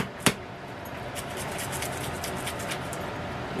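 Plastic seasoning shaker bottle shaken by hand: two sharp knocks in the first half-second, then a steady faint hiss.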